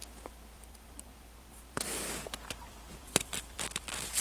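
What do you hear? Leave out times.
Wild boar nosing and stepping in snow close by: a run of small crunches and clicks.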